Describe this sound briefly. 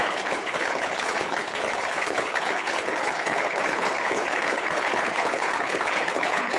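Audience applauding steadily, many hands clapping at once at a curtain call.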